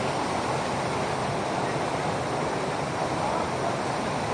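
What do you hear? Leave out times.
Steady rush of a waterfall pouring into a rock pool.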